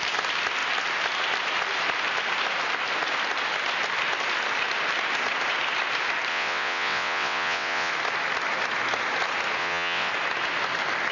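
A seated audience applauding, with dense, steady clapping.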